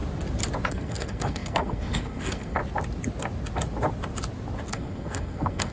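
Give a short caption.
Pages of a hardcover book flicking one after another off the thumb as it is riffled through: a run of faint, irregular paper ticks.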